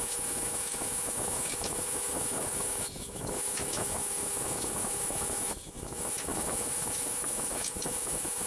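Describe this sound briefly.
Table saw running steadily while small wooden blocks are crosscut on a sled.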